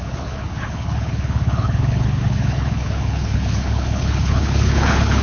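A low, steady engine rumble from a motor vehicle running close by, growing louder about a second in and then holding.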